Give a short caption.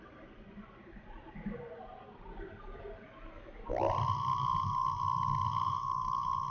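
Shortwave radio picking up electrical interference from a household appliance's DC motor: low radio noise.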